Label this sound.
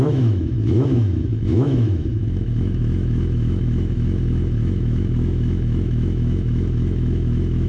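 motorcycle exhaust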